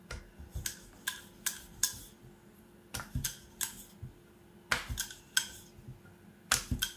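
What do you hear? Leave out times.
Wooden rolling pin knocking and rolling on a granite board as dough is rolled out thin, with the dough slapped and turned between strokes: irregular clicks and knocks over a faint steady hum.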